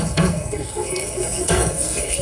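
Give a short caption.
Ground beef sizzling in a cast-iron skillet while a spatula scrapes and knocks against the pan, stirring it.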